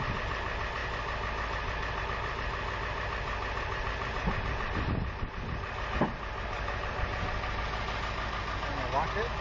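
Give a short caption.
Pickup truck engine idling steadily, with a few separate knocks along the way.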